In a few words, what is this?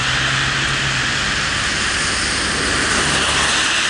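vehicle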